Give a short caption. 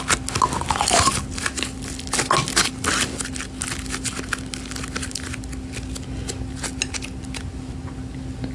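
Glossy slime squeezed by hand out of soft plastic containers into a bowl of slime and sequins: irregular sticky crackling and tearing sounds.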